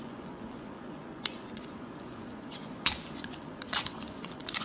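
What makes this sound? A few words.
washi tape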